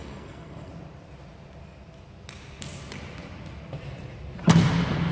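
A few soft taps of bare feet walking on a wooden gym floor, over quiet room tone. About four and a half seconds in, a sudden louder rush of noise with a steady low hum sets in.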